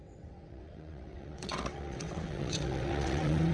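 Light clicks and knocks of a power tool and its rubber power cord being handled and dragged across a tiled floor, under a low hum that grows steadily louder.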